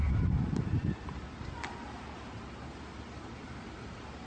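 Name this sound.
background noise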